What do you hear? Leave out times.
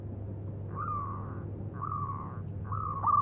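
Zebra dove cooing.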